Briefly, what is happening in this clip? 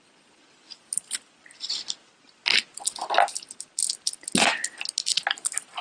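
Tangled beaded wire necklaces being handled and pulled apart on a table: irregular light clicks and rattles of beads and chain.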